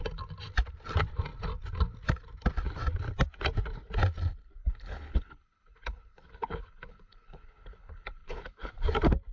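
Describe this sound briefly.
Water splashing and sloshing close against an action camera's housing at the surface of a shallow stream, with dense knocks and scrapes as hands work a fish in the water right at the lens.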